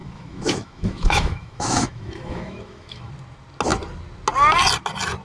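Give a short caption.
Metal spoon scraping and clicking against a ceramic plate while rice is scooped and eaten: a handful of short scrapes and clicks.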